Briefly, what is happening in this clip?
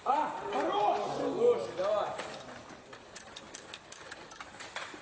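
Stiga Play Off table hockey game in play: a fast, irregular run of clicks and clacks from the rods being pushed and twisted, the plastic players striking the puck, and the puck knocking against the boards.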